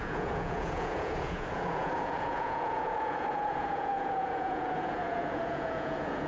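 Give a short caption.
Inside a rapidKL ART Mark III (Bombardier Innovia Metro 300) linear-induction-motor train car as it runs, with a steady high whine.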